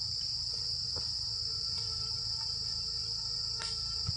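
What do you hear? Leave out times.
Insects chirring in one unbroken high-pitched drone, with a few sharp clicks or knocks scattered through.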